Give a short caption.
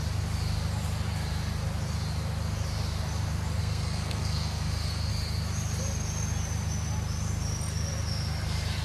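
Insects chirping and trilling high and thin over a steady low hum.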